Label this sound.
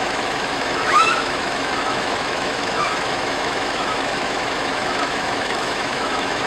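car engine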